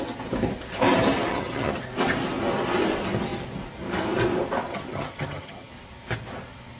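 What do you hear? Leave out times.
Handling noise.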